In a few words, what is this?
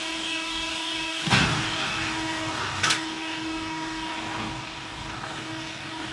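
concrete doser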